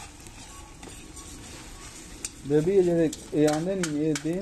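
Chicken karahi sizzling in a metal wok over a wood fire, with a metal ladle stirring and clicking against the pan. About halfway through, a man's loud, drawn-out voice comes in over the frying.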